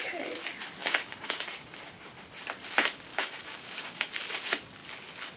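Gift wrapping being slowly unwrapped by hand: irregular crinkling with sharp crackles and small tears.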